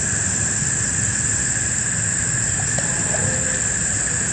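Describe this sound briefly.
Steady chorus of night insects, a high continuous trilling drone, over a low rumbling background noise.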